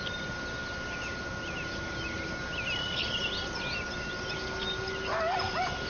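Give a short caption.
Coyotes howling.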